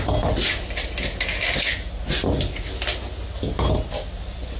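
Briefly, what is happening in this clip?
Scattered metallic clinks and a few dull knocks as tools and an angle grinder are handled at a bench vise. No motor is running.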